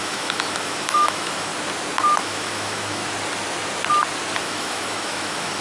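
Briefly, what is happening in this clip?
Keypad tones of a CSL Blueberry Princess 9200 phone as its menu keys are pressed.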